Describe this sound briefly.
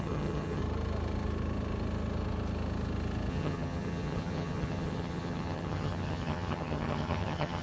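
Small Yanmar crawler combine's engine running steadily while it threshes hand-fed rice sheaves.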